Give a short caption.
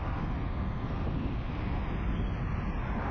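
Steady, loud rushing noise of road travel: vehicle and wind noise with no distinct engine note.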